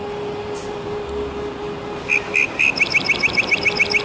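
A steady low held tone, then, a little over two seconds in, a bird starts a rapid run of sharp, high chirps, about six a second, which are the loudest sound here.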